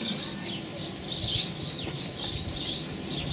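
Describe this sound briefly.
Small birds chirping and singing repeatedly in the background.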